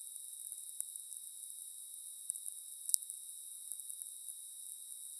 Grybeliai, Lithuania, listening to atmospheric vlf
handheld VLF receiver. listening to distant lightnings and atmospheric electricity